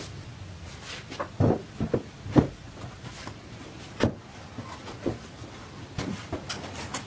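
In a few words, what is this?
drill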